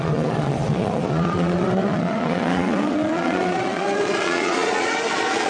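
Several Lightning sprint cars racing together on a dirt oval, their engines overlapping in a loud, steady run with several pitches climbing as the cars accelerate off the turn.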